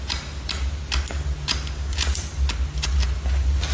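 Hairdressing scissors snipping the fringe of a bob haircut on a mannequin head: a series of short, crisp snips, about three a second.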